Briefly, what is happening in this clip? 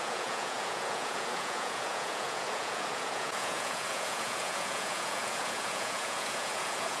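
Waterfall's falling water: a steady, even rush of water noise.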